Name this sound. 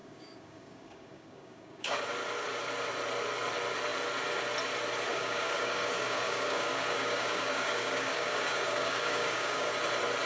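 milling machine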